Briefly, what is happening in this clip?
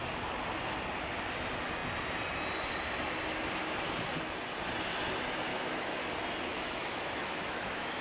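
Airbus A300-600F's General Electric CF6-80C2 turbofans running as the jet lines up on the runway.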